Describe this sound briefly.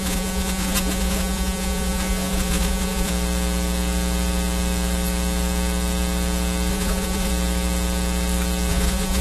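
Steady electrical mains hum with a stack of buzzing overtones, unchanging throughout, with a couple of faint ticks.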